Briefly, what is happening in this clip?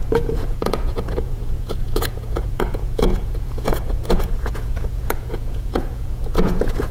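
Razor blade scraping and cutting the old thread wrap off a bamboo fly rod guide: irregular small scrapes, crackles and sharp clicks, close up.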